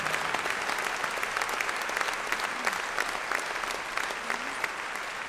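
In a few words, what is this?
applause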